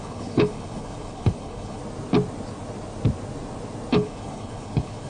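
Television playing quietly: soft, evenly spaced knocks about once a second over a low hiss.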